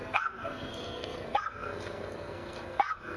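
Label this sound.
animal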